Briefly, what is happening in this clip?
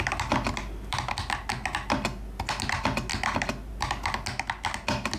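Typing on a CIY Tester68 mechanical keyboard with lubed Akko Lavender Purple tactile switches and honey milk keycaps: a fast, continuous stream of key clacks with a few short pauses between bursts.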